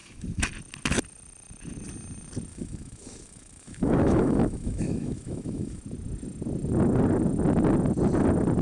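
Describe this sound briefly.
Mitsubishi Pajero driving along a rough, rocky off-road track.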